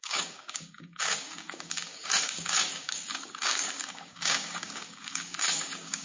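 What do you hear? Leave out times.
Plastic layers of a 4x4 puzzle cube being twisted by hand through a move sequence: a string of short, irregular clacks and scrapes.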